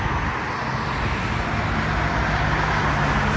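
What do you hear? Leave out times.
Road traffic on a wide multi-lane urban road: a steady rush of tyre and engine noise from cars passing below.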